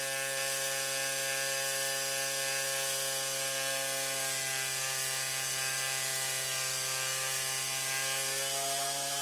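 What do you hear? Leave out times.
Electric random-orbit sander running steadily as it sands wood, a continuous motor hum whose pitch shifts slightly a few times.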